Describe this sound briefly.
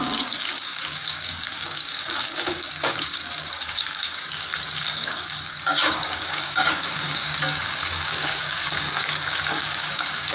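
Sliced onion and garlic sizzling in hot oil in an aluminium pot, a steady sizzle full of small crackles, with a spatula stirring and scraping through them.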